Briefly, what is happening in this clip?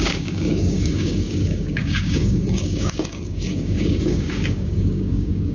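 Nylon shopper bag being handled: the fabric rustles and crinkles, with scattered light clicks throughout.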